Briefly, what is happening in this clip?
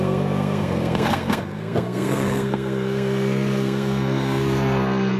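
Moped engine running flat out with its throttle held wide open.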